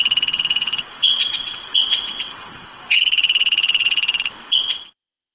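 Squirrel chattering: a rapid, buzzy pulsed trill lasting about a second and a half, two short chirps, then a second trill of about a second and a half ending in one more short chirp.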